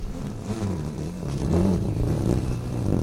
Sound effects > Objects / House appliances
Scratching the Guitar Pick along Guitar String
The sound of the guitar pick scratching along the guitar strings Recorded with Zoom Essential h1n